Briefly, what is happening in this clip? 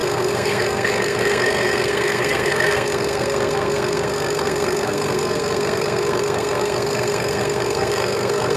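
Hegner Multicut 2S scroll saw running with a steady hum as its blade saws through a small piece of wood.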